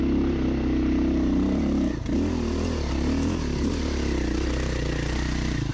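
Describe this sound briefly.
Beta dirt bike engine under way on a trail ride, its note rising and falling with the throttle, with a few brief drops in between.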